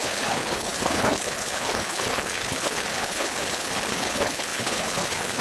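Ground fountain firework (a gerb in a set-piece display) spraying sparks with a steady hiss.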